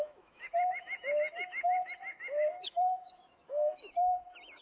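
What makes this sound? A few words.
painted-snipe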